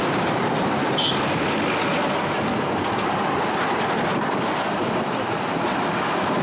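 A city tram running along its track, heard from inside the car: the steady noise of its wheels on the rails and its running gear.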